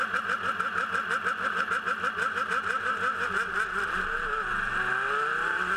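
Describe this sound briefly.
Formula One car's engine heard onboard, idling for most of the time.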